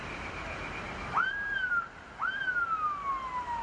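A person whistling twice, loudly: each whistle jumps up quickly and then slides down slowly, and the second one is longer. Behind it there is a steady rumble of crowd and vehicle noise.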